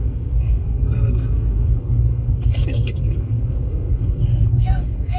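Steady low rumble of a car's engine and road noise heard from inside the cabin while driving, with a few faint snatches of voice over it.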